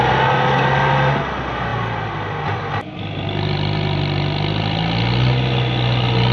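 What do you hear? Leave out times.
Kubota farm tractor's diesel engine running steadily while working, its note stepping up and down a little.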